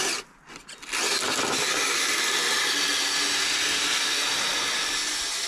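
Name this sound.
RC car motor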